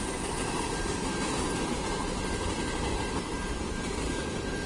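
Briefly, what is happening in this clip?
Freight train cars rolling past close by, a steady rumble of steel wheels on rail. A thin, steady high tone runs through it.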